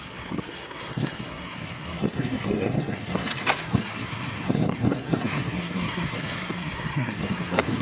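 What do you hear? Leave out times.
Small motor scooter engine running steadily while being ridden, with wind on the microphone and scattered knocks.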